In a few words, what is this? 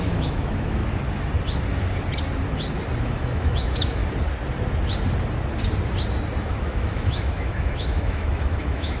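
bird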